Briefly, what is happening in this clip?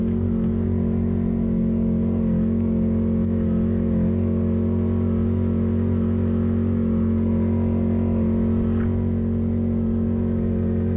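Engine of a snow-clearing machine running steadily under load while moving snow.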